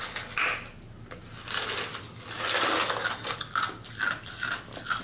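Someone drinking in gulps straight from a large styrofoam cup: a sharp click about half a second in, then a row of short swallowing sounds in the second half.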